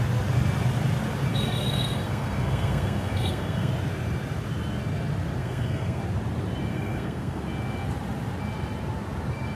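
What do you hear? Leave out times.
Car driving through city traffic at night, with a steady low rumble of engine and road noise. A faint high beep repeats at an even pace, and a few brief high tones from the surrounding traffic cut through.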